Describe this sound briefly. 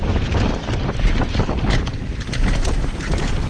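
Wind buffeting the camera microphone while a Transition TR500 downhill mountain bike runs fast down a dirt trail, tyres rolling over dirt and gravel. Frequent short knocks and rattles come through as the bike hits bumps.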